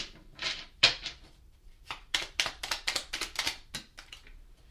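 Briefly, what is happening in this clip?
A deck of tarot cards being shuffled by hand: quick runs of soft card clicks and flicks.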